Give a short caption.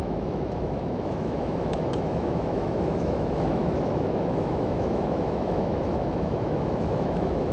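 Steady low rumble aboard a car ferry as it berths, from the ship's engines and wind on deck.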